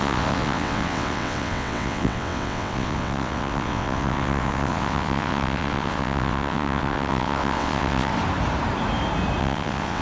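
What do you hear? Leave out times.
Road traffic on a city street: a steady wash of passing cars.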